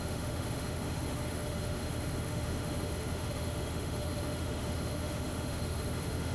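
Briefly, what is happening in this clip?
Helicopter running steadily, heard from aboard: continuous rotor and turbine noise with a steady high whine.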